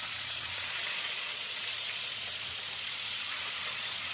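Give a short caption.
Marinated rohu fish steaks sizzling in hot mustard oil in a wok as more pieces are laid in: a steady frying hiss, with a low steady hum underneath.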